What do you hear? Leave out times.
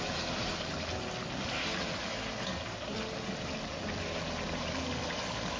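Chicken pieces in green masala sizzling and bubbling steadily in hot oil in a pan as they fry down (bhuna stage, the liquid cooked off).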